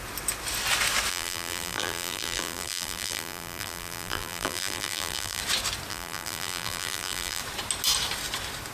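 Pliers and drum-brake hold-down spring hardware clicking and scraping against the brake shoes and backing plate: scattered light metallic clicks, the sharpest near the end.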